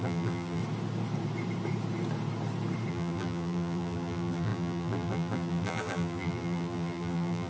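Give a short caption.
A steady mechanical hum with a faint high whine, unchanging throughout, while a wok of black chicken adobo cooks down on the stove.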